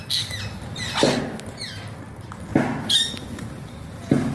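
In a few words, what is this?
parakeet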